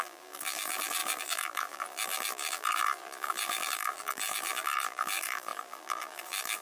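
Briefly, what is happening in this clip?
Four-jaw lathe chuck being turned by hand and its jaws adjusted to true up a stainless steel bar against a dial indicator.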